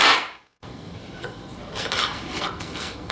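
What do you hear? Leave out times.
Cordless drill-driver driving screws into plywood: two long steady runs of the motor's whine, each ended by a few short trigger bursts as the screw seats.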